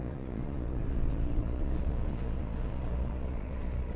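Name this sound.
ambient noise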